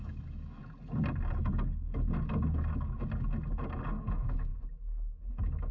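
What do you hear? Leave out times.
Water splashing and dripping as a cast net is hauled in over the side of a small boat and lifted out of the water.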